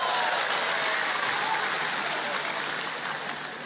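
Large hall audience applauding, with some cheering at the start, the applause gradually dying away.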